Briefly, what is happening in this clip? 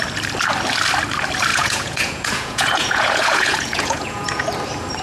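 Hands splashing in a shallow forest stream while catching a frog, with two longer stretches of louder splashing and quieter trickling between.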